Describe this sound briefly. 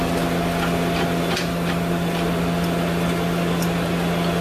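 Steady mechanical hum from shop machinery, with a few light metallic clicks.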